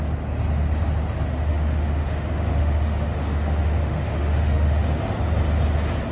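A Pakistan Railways HBU 20 diesel locomotive hauling its train in at slow speed, with a steady low engine drone under the rumble of the wheels on the track. Near the end come a few sharp clicks from the wheels over rail joints and points.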